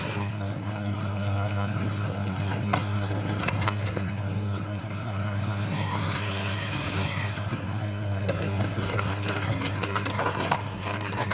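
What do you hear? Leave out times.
Fiat Hitachi EX215W wheeled excavator's 107 kW diesel engine running steadily under hydraulic load while its Konrad Woody 60 processor head grips and feeds a tree.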